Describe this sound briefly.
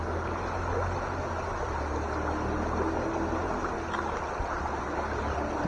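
Shallow stream rippling over a stony bed, a steady water sound.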